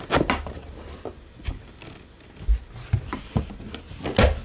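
Cardboard box being opened by hand: scattered small clicks, scrapes and rustles of the cardboard, with a sharp knock about half a second in and a louder one near the end.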